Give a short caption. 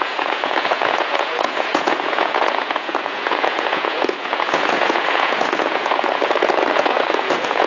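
Aerial fireworks shells bursting in rapid, unbroken succession: a dense crackle of overlapping bangs with no pause.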